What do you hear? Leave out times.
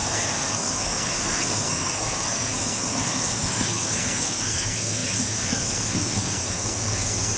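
Tsukutsukuboshi cicadas (Meimuna opalifera) singing in a steady high-pitched chorus.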